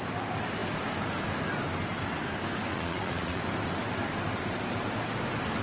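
Disneyland monorail train running along its concrete beam: a steady, even rumble with no separate knocks or changes.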